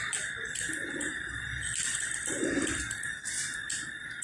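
Aluminium foil crinkling with light clicks as foil-wrapped batter moulds are handled and set on a steel stand in a pan, over a steady hiss.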